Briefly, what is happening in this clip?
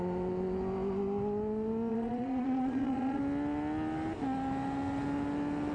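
Kawasaki Ninja H2's supercharged inline-four engine running under way, heard from the saddle.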